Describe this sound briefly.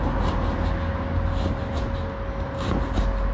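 Irregular knocks and clatter of food-preparation work, over a low rumble and a steady faint hum.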